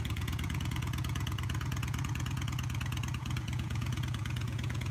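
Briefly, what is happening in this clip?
Harley-Davidson Softail Blackline FXS V-twin through Freedom Performance Declaration Turnouts exhaust, idling with a deep, steady lope.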